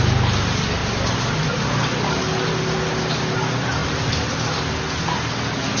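Steady rain falling on foliage and surfaces, with many separate drops ticking over an even hiss. A low rumble fades out about half a second in.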